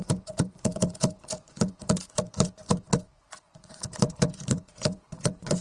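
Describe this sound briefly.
Keycaps being pulled off an RT101 keyboard by hand in quick succession.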